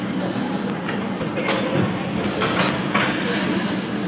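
Figure skate blades scraping and cutting the ice in several short strokes, over a steady rink hum.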